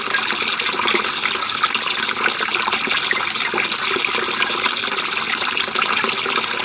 gurgling water in the mountains
gurgling water river in the mountains
air, gemericik, gurgle, mountain, river, water